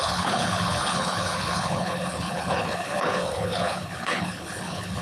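Steel spatula stirring chopped ridge gourd in an aluminium pot, with four sharp clinks of the spatula against the pot over a steady low hiss.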